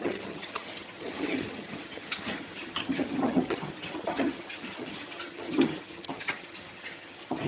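Piglets eating leafy feed: faint, scattered chewing and clicking, with a few brief soft grunts or snuffles.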